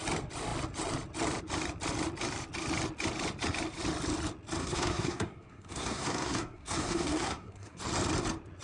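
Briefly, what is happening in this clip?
Wood lathe running with a steady hum while a turning tool cuts the spinning wooden vase blank, scraping and ticking in quick repeated strokes.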